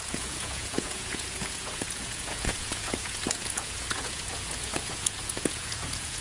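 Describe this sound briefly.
Steady rain falling, with scattered close drops ticking through the hiss.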